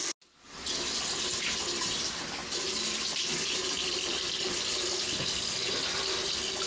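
Water running from a sink faucet in a loud steady stream, cutting off suddenly just under half a second in; a quieter steady running-water hiss then comes back and continues.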